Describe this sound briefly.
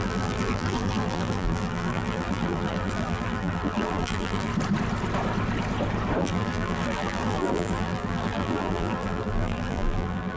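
Boat engine running steadily under way, an even drone, with wind noise on the microphone and water sounds.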